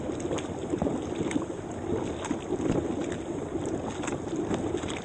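Kayak paddle strokes on calm water: the blades dip and splash, with irregular drips and small splashes off the paddle and hull. Just before the end it changes to a steady rush of water.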